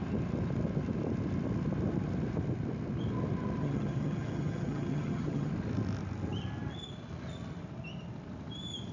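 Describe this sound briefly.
Small motorcycle engine running under heavy wind rumble on the microphone while riding.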